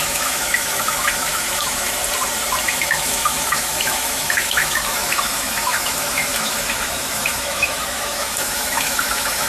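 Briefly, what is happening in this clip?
Water running into an Armitage Shanks Sandringham close-coupled toilet cistern through its ball-float fill valve as the cistern refills, a steady splashing trickle dotted with small drips.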